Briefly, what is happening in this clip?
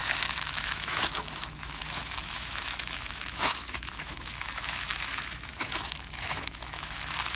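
Pink slime full of small beads being kneaded, pressed and stretched by hand, crackling and crunching steadily with sharp pops now and then.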